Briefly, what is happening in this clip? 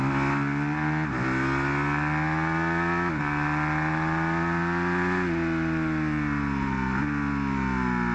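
Ducati 1299 Panigale S's V-twin engine under hard riding on a race track, its pitch climbing and sinking with the throttle, with several sudden drops in pitch at gear changes. Heard from an onboard camera behind the fairing, over a steady wind rush.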